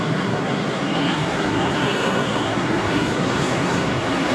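Steady noise of heavy road traffic heard from high above a busy city road, with engines and tyres blending into one continuous rush.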